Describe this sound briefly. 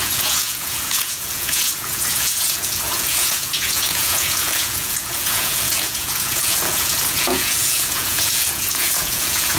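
Rain and running water splashing over a flooded concrete floor, a steady wash of water with drips and small splashes throughout and louder surges now and then.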